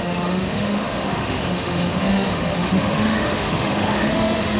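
Chevrolet Camaro drift car's engine held at high, fairly steady revs while its rear tyres spin in a burnout, with the dense rushing noise of the spinning tyres.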